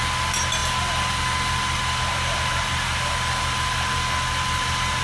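Engine idling with a steady low rumble and a constant thin high tone above it, with two light clinks about half a second in.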